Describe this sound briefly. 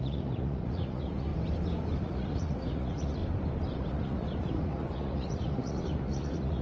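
Many small birds chirping busily in short repeated calls, over a steady low hum.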